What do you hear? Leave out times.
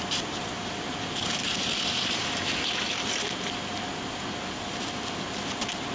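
Knife cutting and scraping along eels on a wooden cutting board during filleting: short scraping strokes and scattered sharp taps of the blade on the wood, over a steady hum.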